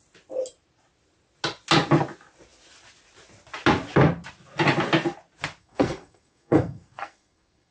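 Denim fabric being handled: a run of short rustles and soft bumps as the cloth is lifted, shaken and laid down on the table, loudest about halfway through.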